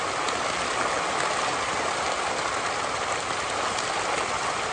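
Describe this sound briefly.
A dense shoal of farmed pond fish splashing and thrashing at the surface while feeding on thrown feed, a steady rain-like patter of water, with a few sharp ticks.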